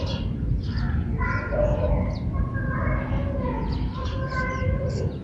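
House sparrows chirping, a busy run of short, high chirps from several birds.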